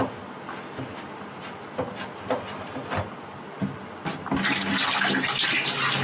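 A few light plastic clicks and knocks as a sink drain trap's plastic cup is unscrewed, then water poured out of the cup into a plastic bucket, splashing steadily for about two and a half seconds until the end.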